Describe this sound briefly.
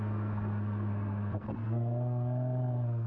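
Lexus IS350's 3.5-litre V6 heard right at the tip of an HKS Hi Power catback exhaust with Invidia midpipe, droning steadily at cruising revs.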